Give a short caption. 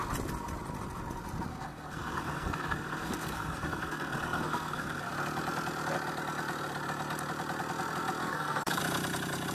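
Freshly rebuilt D8 single-cylinder two-stroke motor-bicycle engine running as the bike is ridden along a bumpy dirt track, with road rumble under it. It picks up revs well under load.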